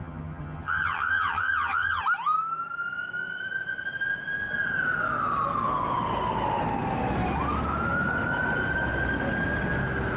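Emergency vehicle siren: four fast yelps about a second in, then a long wail that slowly falls and rises again, over the low rumble of street traffic.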